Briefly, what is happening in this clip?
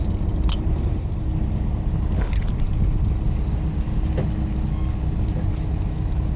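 Fishing boat's engine running with a steady low drone, with a few sharp clicks scattered over it.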